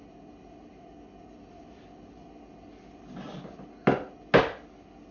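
Kitchen items set down on a counter: a short rustle, then two sharp knocks about half a second apart as a glass bowl and a wooden cutting board are put down, the second knock the louder. Before them there is only faint room sound.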